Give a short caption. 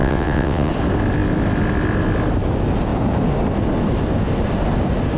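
Motorcycle engine running on the road.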